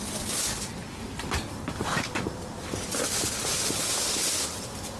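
Clear plastic takeout lunch-box containers being handled and set down on a wooden table: short crinkling rustles of plastic wrap and lids, with a few sharp clicks and knocks.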